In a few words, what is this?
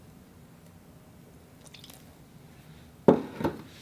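whisk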